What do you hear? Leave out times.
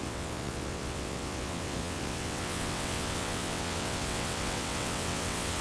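Waterfall and rapids: a loud, steady rush of white water pouring over rock ledges into a churning pool.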